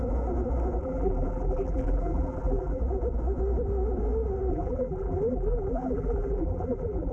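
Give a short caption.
Dirt bike ride on a rough trail: a motor's pitch rises and falls with the throttle and speed over a heavy, steady low rumble of wind and trail noise on the riding camera's microphone.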